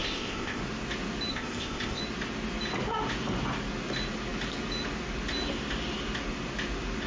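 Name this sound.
ticking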